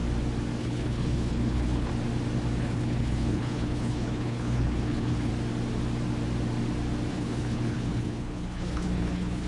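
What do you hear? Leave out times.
Aquarium filter running: a steady electrical hum under an even hiss.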